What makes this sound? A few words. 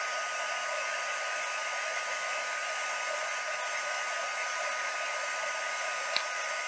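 heat gun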